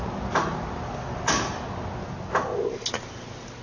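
Replacement EVAP vent solenoid on a 2006 GMC Sierra clicking as a scan tool commands it on and off: four faint, sharp clicks about a second apart, the last two closer together and the second the loudest. The clicking shows that the new solenoid responds to the commands.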